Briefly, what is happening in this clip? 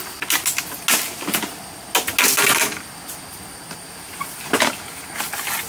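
Hollow green bamboo poles knocking and clattering against each other as they are handled and stacked: about a dozen irregular sharp knocks, some with a short hollow ring.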